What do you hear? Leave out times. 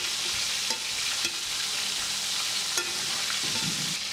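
Flour-dusted venison tenderloin slices sizzling in shallow vegetable oil in a cast-iron skillet, a steady loud hiss. A few light knocks sound as metal tongs turn the pieces.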